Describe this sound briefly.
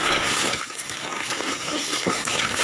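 Leaves and dry twigs rustling and crackling as someone pushes through undergrowth over dry leaf litter, with many small snaps.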